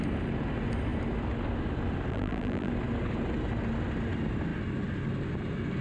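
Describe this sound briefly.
Yamaha snowmobile's four-stroke three-cylinder engine running steadily while riding a trail.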